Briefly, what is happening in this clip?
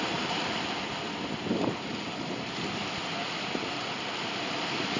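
De Havilland Canada Dash 8-100 twin turboprop on approach.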